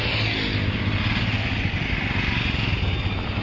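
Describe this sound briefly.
Royal Enfield Himalayan single-cylinder motorcycles riding past close by one after another, engines running steadily.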